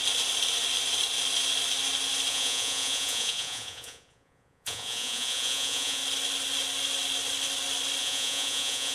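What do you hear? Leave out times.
Personal bullet-style blender motor running with coffee, sugar, water and ice cubes in the cup, switched on by pressing the cup down.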